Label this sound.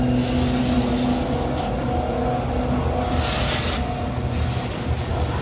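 freight train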